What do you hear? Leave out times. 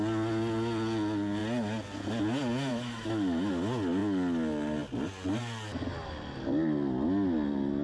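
Two-stroke enduro motorcycle engine, heard on board, revving up and down over and over as the throttle is worked over rough trail, with a few short drops where the throttle is closed.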